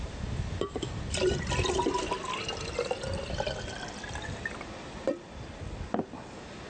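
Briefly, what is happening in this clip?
Red beet liquid poured from a glass jar into a large glass jar, a gurgling pour whose pitch climbs as the jar fills. A few sharp knocks follow as the jars are handled and set down.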